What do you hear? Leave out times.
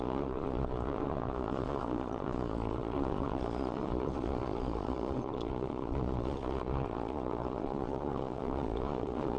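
Fat bike in motion: a steady rush of rolling tyre and wind noise with a low, even hum.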